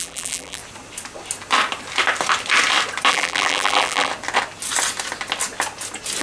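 Hand-pump pressure sprayer squirting water onto the joints of a stone wall in a run of short, irregular bursts, starting a little under two seconds in.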